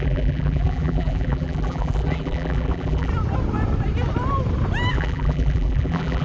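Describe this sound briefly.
Side-by-side utility vehicle's engine running as it drives along a dirt track, with wind buffeting the microphone.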